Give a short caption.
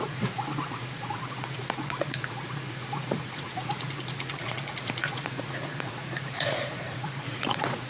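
Guinea pig chattering its teeth.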